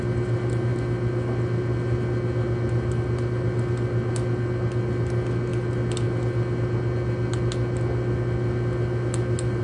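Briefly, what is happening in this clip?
A steady low electrical hum, with faint, irregular small clicks and ticks from rats gnawing and scrabbling on cardboard at a pile of rat-poison bait.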